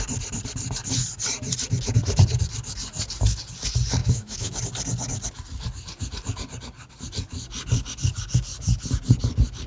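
Japanese kozo paper being burnished by hand over an inked linoleum block: quick, short rubbing strokes, many a second, rasping on the paper as the ink is pressed into it. The rubbing is a little softer in the second half.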